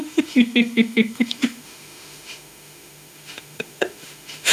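A woman's voice in a quick run of short, evenly spaced syllables, about six a second, on one pitch, stopping about one and a half seconds in. Then a few small clicks and two short breaths near the end.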